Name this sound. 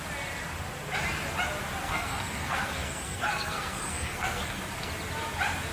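dog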